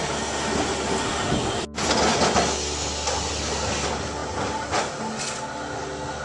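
Vintage electric trams running on street track: steel wheels rumbling on the rails under a steady motor hum, with two sharp clicks a little past the middle. The sound drops out for an instant about one and a half seconds in and comes back louder.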